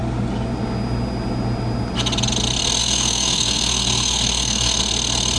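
Embraco VEGT variable-speed refrigerator compressor, driven by its VCC3 inverter on plain 120 V through a home-made start circuit, starting up about two seconds in. It spins up over about a second and then runs steadily with a high-pitched whine over a low hum, which shows that the circuit makes the inverter start the compressor.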